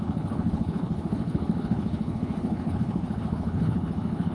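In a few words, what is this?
engine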